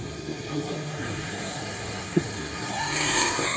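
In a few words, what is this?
vacuum cleaner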